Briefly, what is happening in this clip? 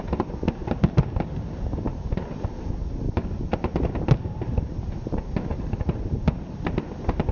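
Fireworks display: aerial shells bursting in a dense, irregular run of sharp bangs and crackles, one after another, over a steady low rumble.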